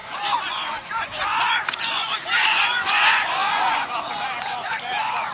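Many voices from the players and sideline crowd at a lacrosse game, shouting and cheering over one another, with a few faint sharp clicks among them.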